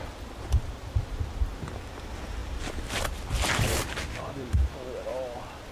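Footsteps on an artificial-turf tee pad as a disc golfer steps into a drive, with a louder thud near the end as he plants for the throw. A brief rushing noise comes about midway, and a short vocal sound follows the thud.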